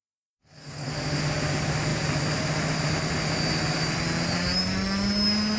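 DJI Flamewheel F450 quadcopter's brushless motors spinning its propellers at low throttle on the ground. It is a steady buzzing hum with a high whine over it, coming in about a second in and rising slightly in pitch about five seconds in.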